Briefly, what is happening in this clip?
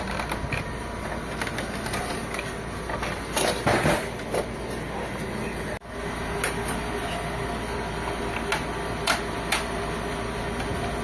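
Scattered clicks and knocks, as of the plastic casing and parts of an HP Officejet 7612 inkjet printer being handled, over a steady hum.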